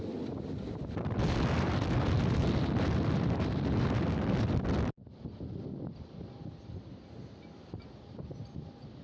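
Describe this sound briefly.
Strong wind buffeting the microphone over rough, whitecapped sea.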